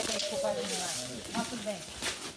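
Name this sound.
voices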